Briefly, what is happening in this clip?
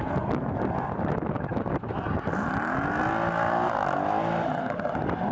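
A drift car's engine revving.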